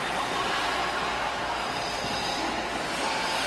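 Steady rumbling hiss of indoor ice rink ambience, with faint whining tones held over it.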